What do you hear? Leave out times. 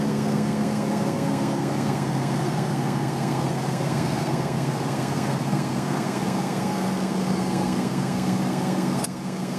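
Light aircraft's piston engine and propeller droning steadily, heard from inside the cockpit.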